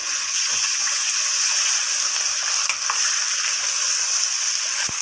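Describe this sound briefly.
Pieces of boiled mutton sizzling steadily in hot oil in an aluminium pot as ginger-garlic paste is stirred in with a wooden spatula.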